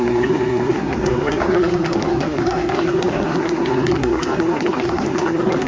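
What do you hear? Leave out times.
Rice and red beans, and steak in gravy, simmering in pots on a stove: a steady fine bubbling and crackling, over a steady low hum.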